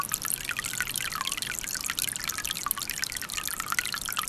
Šlavantai, Lithuania - Water spring running through a pipe
A stereo recording of a water spring running through a specially installed PVC pipe. Some forest ambience and wind can be heard as well. Recorded using ZOOM H5.
Alytaus apskritis, Lietuva, 7 July 2020